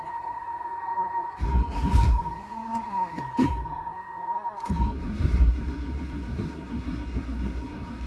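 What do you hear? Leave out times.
Starter cranking the cold, flooded dual-carburettor 383 stroker V8 of a 1985 Camaro Z28 on a weak battery, trying to get it to fire.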